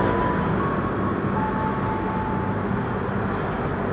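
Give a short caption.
Steady road traffic noise from the street beside the platform, with short high-pitched tones coming and going.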